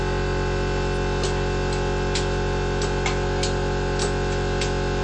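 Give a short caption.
Ratchet strap being cranked to hoist an engine.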